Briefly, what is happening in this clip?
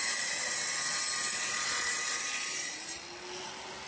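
ROLL RO-4 parquet saw cutting grooves through glued three-layer wooden parquet, a loud steady sawing noise.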